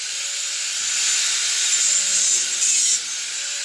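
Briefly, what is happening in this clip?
Angle grinder with a cutoff wheel cutting through a steel exhaust tailpipe: a steady, loud, high grinding hiss over the motor's whine, which sags in pitch as the wheel bites into the pipe.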